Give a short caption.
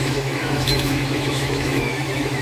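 Creality Ender-3 3D printer printing: a steady hum of its cooling fans under a high stepper-motor whine that rises and falls in pitch in waves as the print head moves, with a few light ticks.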